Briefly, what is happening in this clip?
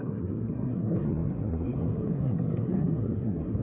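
MAZ 103 city bus under way: steady engine hum and road noise.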